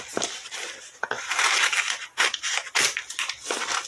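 Scissors cutting through tough tape on a cardboard parcel: several sharp snips, with rustling and scraping of tape and cardboard in between.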